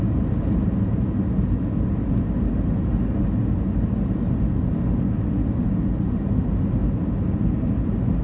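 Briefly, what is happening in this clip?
Airbus A321 landing, heard inside the cabin: a steady low rumble of engines, airflow and wheels.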